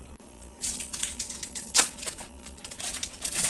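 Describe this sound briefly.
Thin plastic wrappers being peeled off individually wrapped cheese slices, crinkling and crackling. The crinkling comes in two bouts.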